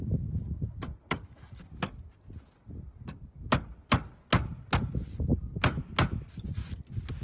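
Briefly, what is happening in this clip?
A quick, irregular run of sharp hammer taps and hard knocks on roof slate, over a low rumble.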